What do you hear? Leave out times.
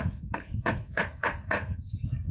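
Meat cleaver chopping pork into mince on a round wooden chopping block.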